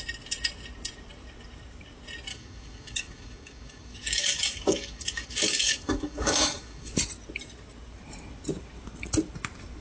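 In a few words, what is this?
metal chain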